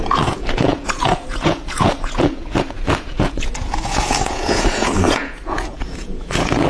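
Teeth biting into a block of ice with whole strawberries frozen inside, followed by chewing: a rapid series of sharp, crisp crunches, several a second, easing for a moment a little past halfway.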